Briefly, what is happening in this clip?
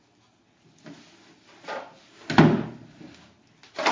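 A spatula scraping and knocking against a glass mixing bowl as batter is scraped out into a loaf pan.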